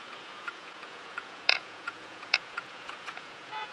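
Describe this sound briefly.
Dashcam audio from a car in traffic.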